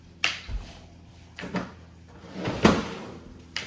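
Kitchen drawer or cupboard being opened and shut while a fork is fetched: four separate knocks and rattles, the loudest about three seconds in.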